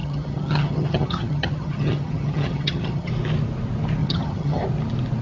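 Close-up mouth sounds of a person chewing food, with small irregular clicks scattered through it.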